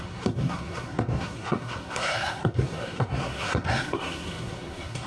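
A large butcher's knife chopping through a goat rib rack on a wooden log chopping block: about eight sharp chops at an uneven pace, with voices in the background.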